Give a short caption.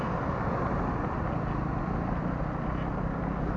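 Road traffic on a multi-lane city boulevard: cars driving past in a steady wash of engine and tyre noise over a low rumble.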